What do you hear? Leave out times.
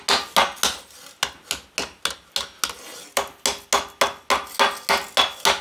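Hand hammer striking red-hot steel.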